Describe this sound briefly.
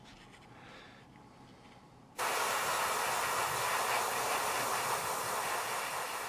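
Airbrush with a 0.3 mm nozzle spraying paint at 27 psi.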